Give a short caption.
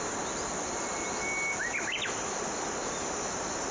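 Steady high-pitched insect chorus, with a few short bird chirps scattered through.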